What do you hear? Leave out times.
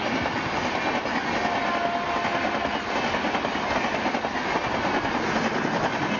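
Indian Railways electric passenger trains passing at speed, wheels rumbling and clattering on the rails, with the locomotive horn sounding several times.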